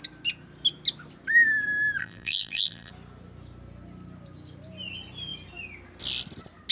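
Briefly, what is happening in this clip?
Caged orange-banded thrush (anis cendana, called punglor) singing in several bursts of varied high whistles and quick chattering notes, with short pauses between phrases.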